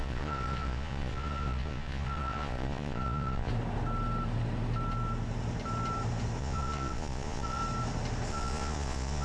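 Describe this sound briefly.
Peterbilt semi truck's diesel engine running steadily at low speed while the truck reverses.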